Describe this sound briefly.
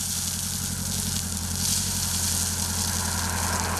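Front loader's diesel engine running steadily while its bucket tips out a load of gravel.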